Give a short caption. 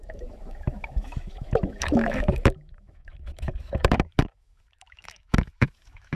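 Lake water sloshing and splashing around a waterproof action camera at the surface, muffled as it dips under and comes back up.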